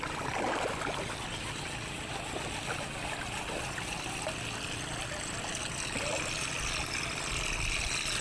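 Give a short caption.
Water lapping and trickling against the hull of a small boat, a steady low wash.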